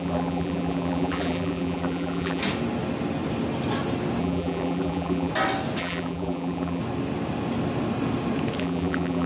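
Metal kitchen pans and a metal bowl clinking and clanking a few times, loudest about five and a half seconds in, over a steady low hum.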